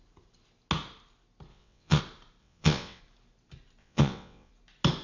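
Kitchen knife striking the hard inner shell of a trimmed young coconut, about five heavy chops roughly a second apart with a couple of lighter knocks between, to crack the shell open.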